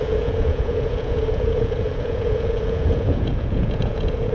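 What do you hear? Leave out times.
Ride noise from a Brompton folding bike rolling along city streets: a constant low rumble of tyres and road with a steady humming whir over it, among traffic.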